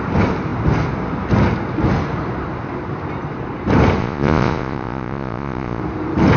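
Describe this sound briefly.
Hong Kong double-decker electric tram running, heard from on board: a steady rumble mixed with road traffic.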